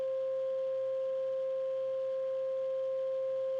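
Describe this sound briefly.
Steady 528 Hz sine-like tone, the 'healing frequency' played for energy work, holding one unchanging pitch with a faint overtone an octave above.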